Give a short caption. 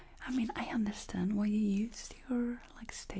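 A woman's soft voice in short stretches of quiet speech and whispering, with pauses between, that the transcript does not make out as words.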